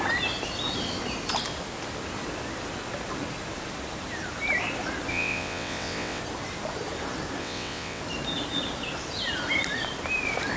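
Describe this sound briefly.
Small birds chirping faintly in scattered short calls.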